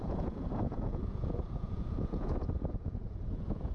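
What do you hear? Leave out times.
Wind buffeting the rider's microphone over the running single-cylinder engine of a Hero Xpulse 200 motorcycle on the move.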